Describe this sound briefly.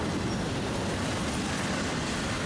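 Intermodal freight cars loaded with semi-trailers and containers rolling past close by: a steady, loud rumble and clatter of steel wheels on the rails.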